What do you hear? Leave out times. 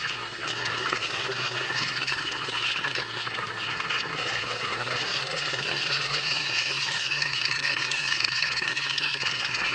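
Motorcycle engine running under way, its note rising several times as it accelerates, over steady wind rush.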